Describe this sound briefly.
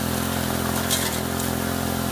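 Small engine-driven water pump running steadily, with water from a highbanker's slit spray-bar jets hissing and splashing in the hopper.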